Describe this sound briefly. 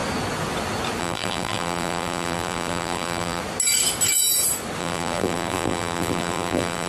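Metal parts clinking and knocking against the cast-iron block of a ZS1115 diesel engine during reassembly.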